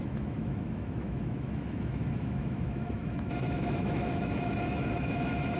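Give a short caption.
Train running across a steel railway bridge: a steady rumble with a high whine.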